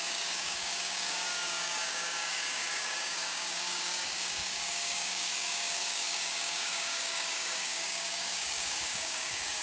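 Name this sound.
angle grinder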